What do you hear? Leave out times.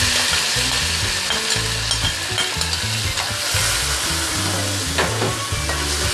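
Chopped onion, tomato and green seasoning dropped into hot oil in a metal pot, sizzling as they hit.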